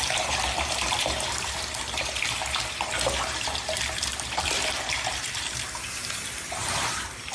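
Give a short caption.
Handheld shower head spraying water over a cat's fur and into a bathtub: a steady hiss of running water.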